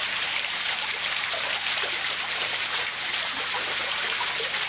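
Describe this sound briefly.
Running water splashing and trickling steadily. Its tone shifts abruptly a few times.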